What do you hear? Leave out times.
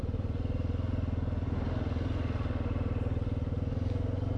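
Four-wheeler (ATV) engine running at a steady speed as the machine is ridden along, a constant low engine note with no change in pace.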